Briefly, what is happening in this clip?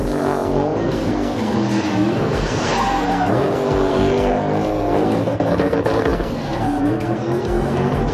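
Drift car's engine revving up and down again and again.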